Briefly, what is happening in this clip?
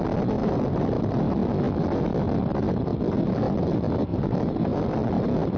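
Steady rushing noise of a passenger train running at speed, heard from an open carriage window, with wind buffeting the microphone.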